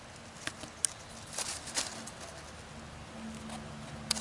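Light clicks and taps of plastic water-filter parts being handled (the back-flush adapter, tubing and plastic water bag), a few separate sharp ticks, over a steady low hum that grows stronger in the second half.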